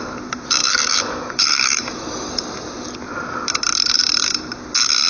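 Wera Zyklop 3/8-inch-drive, 72-tooth ratchet turned back and forth on a socket, its pawl making short runs of very fine, fast clicks. There are five strokes, each under a second, with pauses between.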